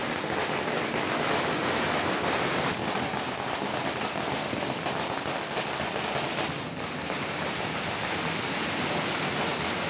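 Firecrackers bursting in a rapid, continuous crackle of closely packed bangs.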